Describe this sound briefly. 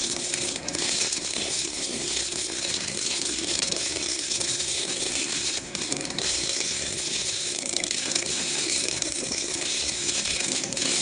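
CO2 (MIG) welding arc laying a vertical-up weave bead, a steady, unbroken crackling hiss with fine irregular pops.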